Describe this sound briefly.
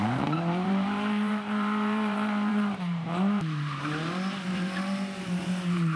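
Rally cars' engines revving hard and dropping off again and again as they are thrown around a tight course, with tyres squealing and skidding at times.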